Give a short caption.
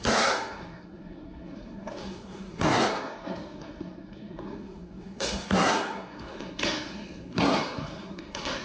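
Packing tape on a cardboard shipping box being cut and worked open by hand.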